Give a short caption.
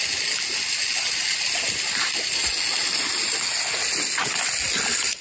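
Steady rushing background noise with a few faint taps.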